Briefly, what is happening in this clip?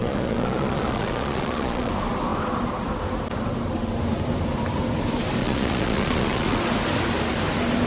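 Strong wind rushing over the microphone and choppy water in a storm, a loud steady roar that surges and eases, with a faint steady hum underneath.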